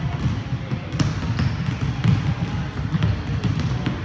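Several basketballs being dribbled on a hardwood gym floor: overlapping, irregular bounces at different paces, echoing in the hall.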